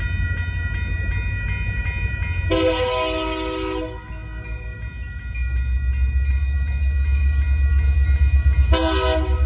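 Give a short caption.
An approaching Union Pacific SD70M diesel locomotive sounds its horn in the grade-crossing pattern.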